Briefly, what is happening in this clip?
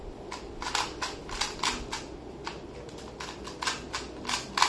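Plastic speed-cube puzzle being turned by hand: quick runs of sharp clicking as the layers snap round.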